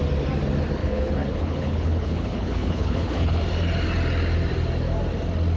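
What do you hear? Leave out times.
Steady low rumble of road traffic around a concrete overpass.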